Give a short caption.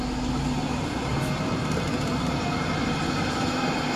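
City traffic and road noise heard from a moving car: a steady low rumble of engine and tyres.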